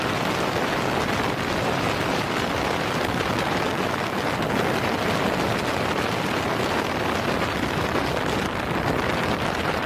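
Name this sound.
motorcycle wind noise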